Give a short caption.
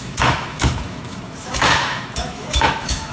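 A large kitchen knife chopping the husk off a fresh young coconut on a plastic cutting board.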